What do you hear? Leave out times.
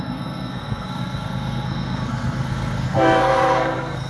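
Freight trains meeting.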